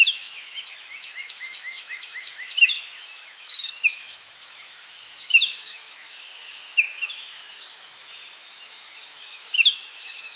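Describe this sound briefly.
Songbirds singing outdoors.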